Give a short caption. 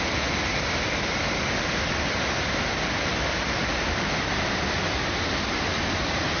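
River water pouring over a waterfall and whitewater rapids: a loud, steady rushing that does not change.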